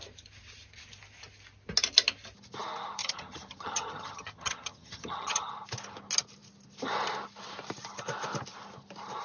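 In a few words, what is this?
spanner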